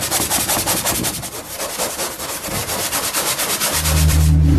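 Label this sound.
paintbrush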